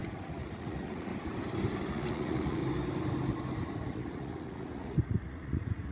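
Diesel engine of a double-decker bus pulling away, its steady drone swelling and then fading. A few dull thumps come near the end.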